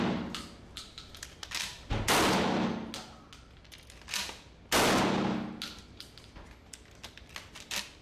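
Mossberg Maverick 88 pump-action 12-gauge shotgun fired three times, about two and a half seconds apart, with hot magnum loads. Each blast rings on in the indoor range, and smaller metallic clacks fall between the shots.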